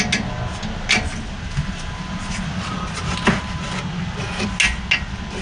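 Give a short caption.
Clicker torque wrench on the rear differential cover's Torx bolts, set to 20 ft-lb: irregular sharp metallic clicks, some in quick runs, as each bolt is checked for torque.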